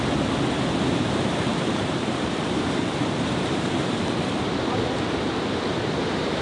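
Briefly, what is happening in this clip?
A fast mountain river rushing over boulders and rapids.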